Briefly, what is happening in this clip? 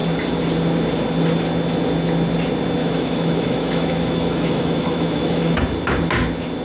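A large metal skillet of gravy handled on a portable burner: a few short knocks of the pan and its handles against the stove, over a steady background hum.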